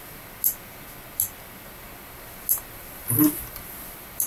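Computer mouse button clicks, five in all and irregularly spaced, the last two a quick double click near the end.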